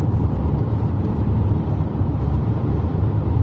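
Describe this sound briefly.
Steady low rumble of road and engine noise inside a car cabin at highway speed.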